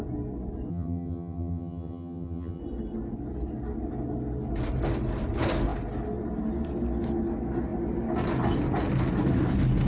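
Interior rumble of a moving road vehicle, its engine running steadily under rattling from the cabin and window. Bursts of rattle come about four and a half seconds in, and the noise grows much louder near the end.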